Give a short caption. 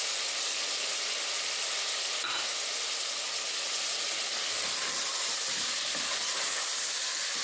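Mutton pieces and sliced onions sizzling in hot oil in a pressure cooker pot.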